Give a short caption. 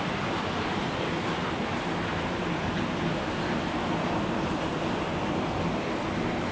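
Whirlpool spa bath with its jets running: water churning and bubbling steadily over a low, steady hum from the pump.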